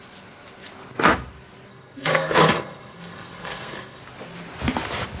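A few sharp knocks with quiet between them: one about a second in, a louder pair a second later, and a softer one near the end.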